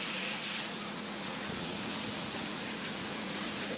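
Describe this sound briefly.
Tractor-driven multi-crop thresher threshing groundnuts, running with a steady, even mechanical drone and hiss.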